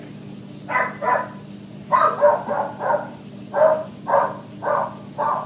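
Foxhound–springer spaniel mix dog barking: two barks about half a second in, then a steady run of about two barks a second.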